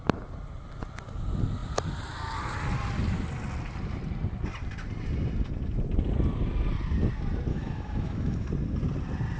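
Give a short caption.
Wind buffeting a phone microphone in open country.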